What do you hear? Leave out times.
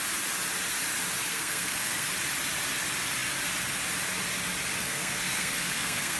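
PVC cable-sheathing granulating line running: a steady machine drone under a strong, even hiss.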